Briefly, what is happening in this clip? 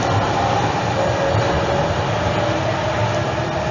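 Double-deck electric passenger train moving away along the platform. Its running noise fades gradually under a steady motor whine that sags slightly in pitch.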